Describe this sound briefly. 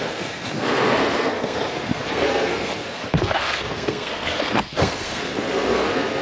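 Snowboard riding over slushy snow: a steady scraping hiss that swells and fades as the board slides and turns.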